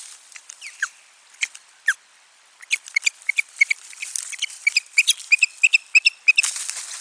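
Osprey calling: a series of short, high whistled chirps, first a few spaced notes, then quickening into a rapid excited run, the kind of calling ospreys give in a territorial clash. A brief rustle comes near the end.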